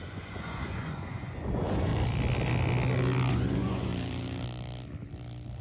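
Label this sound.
motorcycle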